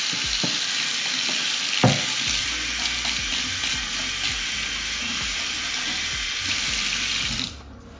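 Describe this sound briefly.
Kitchen tap running at full flow into the sink while hands are washed under it.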